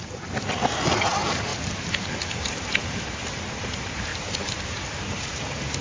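Steady rain falling on leaves and surfaces, with many separate drips ticking close by.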